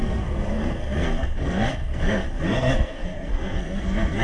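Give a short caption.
Enduro dirt bike engine revving up and down over and over as the throttle is worked on a rough, rutted trail.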